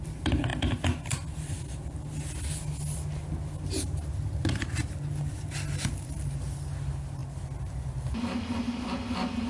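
Hands handling 3D-printed plastic parts on a wooden bench: scattered clicks and taps, with rubbing and scraping as a printed enclosure is slid onto a quick-release plate. About eight and a half seconds in, a steady hum of several tones takes over, and its pitch shifts near the end.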